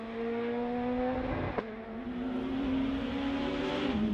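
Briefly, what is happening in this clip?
Rally cars at full throttle, passing one after another: each engine revs high and climbs in pitch in runs that break at every gear change, with sharp cracks between the runs. The sound swells and fades with each car.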